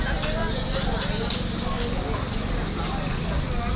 介壽獅子市場, Nangan Township - Walking through the market
Walking through the market, Traffic Sound